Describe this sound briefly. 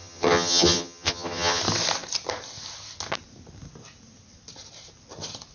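Plastic courier mailer crinkling and rustling as a hand grips and pulls at it, trying to tear it open.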